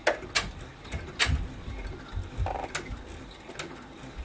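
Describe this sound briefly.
Ricoma multi-needle embroidery machine running at speed, a fast even stitching rattle as it tacks down chunky chenille yarn.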